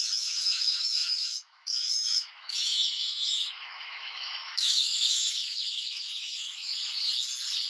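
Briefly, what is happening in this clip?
Small hand-held electric angle grinder grinding a steel blade, a harsh hissing scrape that breaks off briefly a few times.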